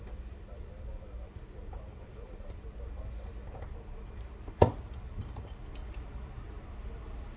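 Small metal repair tools ticking and clicking against a smartphone's frame and circuit board during disassembly, with one sharp loud click about four and a half seconds in and a few lighter clicks right after. A short faint high beep repeats about every four seconds.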